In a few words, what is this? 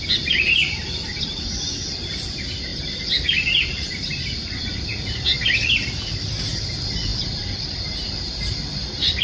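bird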